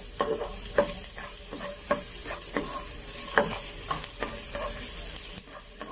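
Minced garlic frying in a little oil with a light, steady sizzle, while a plastic spoon stirs it, scraping and tapping the coated pan in short strokes about twice a second.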